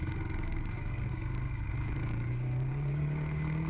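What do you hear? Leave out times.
Ssenda Duro 250 dual-sport motorcycle engine running under load on a rough track, heard from the bike.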